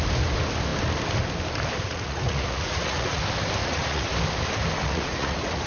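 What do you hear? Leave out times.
Wind buffeting the microphone over the steady noise of a boat's engine and the sea, with no clear tone or strike standing out.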